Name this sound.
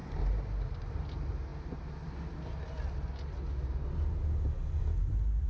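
4x4 engine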